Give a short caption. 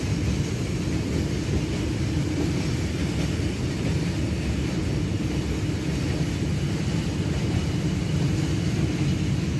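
Long freight train rolling past, its wagons running steadily and loudly over the rails.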